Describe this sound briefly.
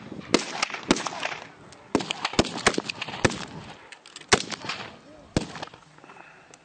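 Rifle fire from several shooters on a firing range.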